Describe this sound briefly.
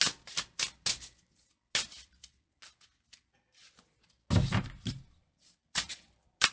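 Tarot deck being shuffled by hand: runs of quick card clicks and slaps, in several bursts with short pauses between.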